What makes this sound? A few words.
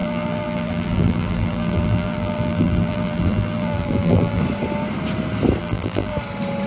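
backhoe loader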